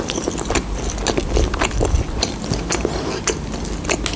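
Close-miked chewing of food: irregular small clicks and crunches from the mouth, several a second.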